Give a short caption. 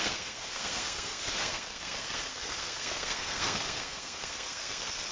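ArcDroid portable CNC plasma cutter cutting scrap sheet steel: a loud, steady hiss.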